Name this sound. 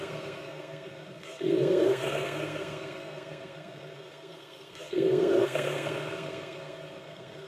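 car engine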